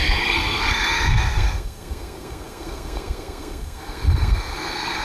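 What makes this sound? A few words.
breathing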